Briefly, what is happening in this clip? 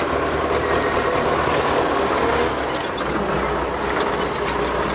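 Vehicle engine running steadily while driving along, with scattered short clicks and squeaks from the vehicle rattling.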